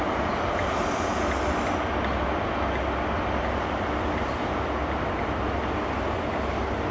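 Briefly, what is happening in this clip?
Great Western Railway High Speed Train moving past: the diesel engines of its Class 43 power cars rumble steadily under the running noise of the coaches' wheels on the rails.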